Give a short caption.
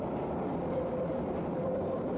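London Underground Bakerloo line 1972 Stock train running between stations in the deep-level tube tunnel, heard from inside the carriage: a loud, steady rumble of wheels on rail with faint wheel squeals coming and going.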